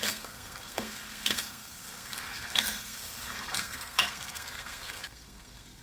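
Metal spatula scraping and knocking against a stainless steel wok as oysters are stirred into a thick, sizzling chili sauce. The strokes stop about five seconds in, leaving only a quieter sizzle, and there is one more knock near the end.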